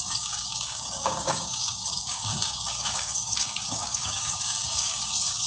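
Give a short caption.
Battered cauliflower deep-frying in hot oil in a Dutch oven: a steady bubbling sizzle, with a few faint taps of a wire strainer against the pot.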